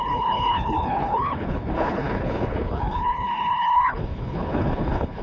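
A woman screaming twice in long, high, held cries, the second cut off sharply, over a loud rush of wind on the microphone as she falls on a bungee cord.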